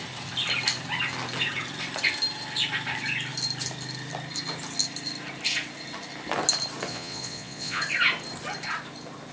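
Small fluffy puppy whining in many short, high-pitched cries, with a few sharper louder ones about five and a half and six and a half seconds in, as it tries to reach a cat up on the sofa.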